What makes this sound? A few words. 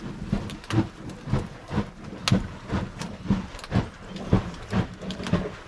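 knocking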